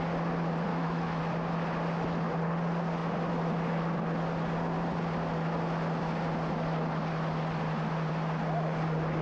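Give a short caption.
Kawasaki SX-R 1500 stand-up jet ski's four-cylinder four-stroke engine running steadily at speed, with water rushing past the hull.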